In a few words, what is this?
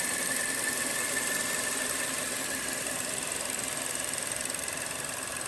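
car engine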